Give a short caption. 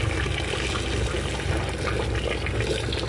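Hot water pouring steadily into a stainless steel pot of browned chicken pieces, the pot filling.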